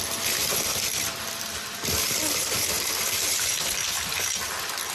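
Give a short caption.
Vacuum cleaner picking up test mess: hard bits of debris rattle and clink as they are sucked up in repeated surges.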